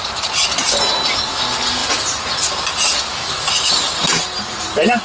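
Scattered light clicks and clinks, like dishes or utensils being handled, with one louder knock about four seconds in and a brief voice-like sound near the end.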